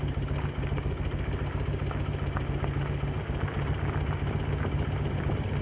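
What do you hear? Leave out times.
Cruiser motorcycle's engine running steadily as the bike rolls slowly at low speed, with a few faint clicks over it.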